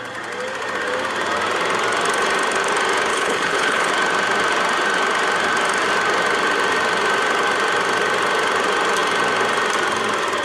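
A steady mechanical whirring noise with a faint high tone, fading in over about two seconds and fading out near the end.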